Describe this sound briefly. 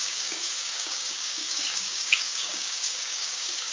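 Sliced duck sizzling in a frying pan as a steady hiss, with scattered short clicks and taps over it.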